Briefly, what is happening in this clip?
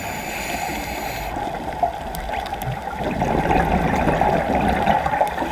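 Scuba diver breathing through a regulator underwater: a hiss on each inhale.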